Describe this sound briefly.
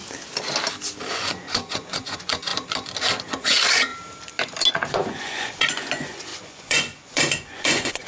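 Hand hammer striking a steel tube on an anvil, to squeeze the tube down towards a 27 mm diameter.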